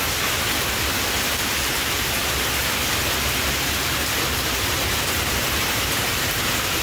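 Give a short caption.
Steady, even hiss with a low rumble underneath and no distinct events.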